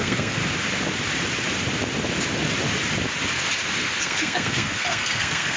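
Heavy rain pouring steadily in a storm, a continuous loud hiss, with strong wind gusting against the microphone.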